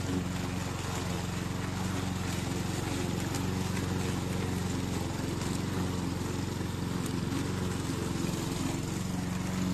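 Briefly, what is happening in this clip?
Roller lawn mower running steadily as it cuts grass, putting stripes into the lawn.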